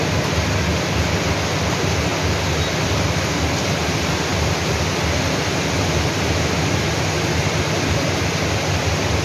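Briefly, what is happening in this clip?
Heavy rain falling steadily, an even rushing hiss that does not let up.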